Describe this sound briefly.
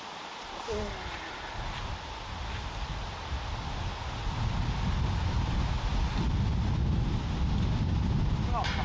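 Wind buffeting the microphone in gusts, a low uneven rumble that swells and fades.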